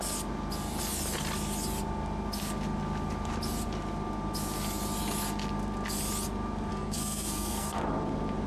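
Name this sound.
spray can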